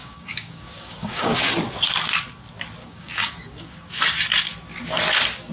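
A baby macaque biting and chewing on something crunchy: a few sharp, irregular crunches, the loudest about halfway through and near the end.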